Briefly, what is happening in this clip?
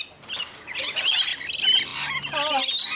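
A group of rainbow lorikeets calling at close range: a dense tangle of shrill, overlapping chirps and squawks.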